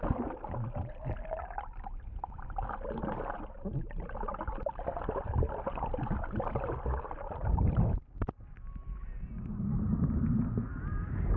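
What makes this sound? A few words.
water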